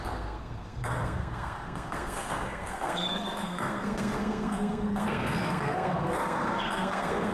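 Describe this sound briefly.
Table tennis rallies: the ball clicking back and forth off the rackets and the table in quick exchanges, with more ball clicks from a neighbouring table in the hall.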